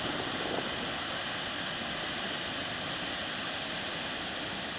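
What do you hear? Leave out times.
River water rushing over a rocky waterfall and through rapids: a steady, even rush of white water.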